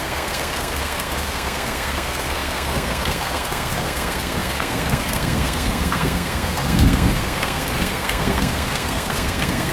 富陽自然生態公園, 大安區, Taipei City - Rain and Thunder
Thunder, in the park, Rainy Day, Abandoned military trenches
Zoom H2N MS+XY
Da’an District, Taipei City, Taiwan, 4 July